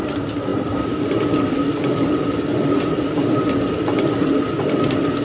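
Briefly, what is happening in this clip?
Millstones grinding grain: a steady gritty grinding with a constant hum and dense fine crackling, beginning abruptly.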